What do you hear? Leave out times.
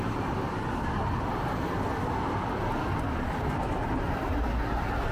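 City street ambience.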